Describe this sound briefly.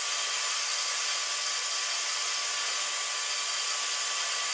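Sandblaster in a blast cabinet, a steady hiss of abrasive jetting from the nozzle onto the pressed-steel body of a toy road grader and stripping the old green paint.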